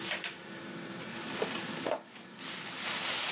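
Knocks and a clunk as the metal lid of an electric contact grill is lowered onto foil-covered prawns, the loudest clunk a little past one and a half seconds in, over a steady hum. A plastic bag rustles near the end.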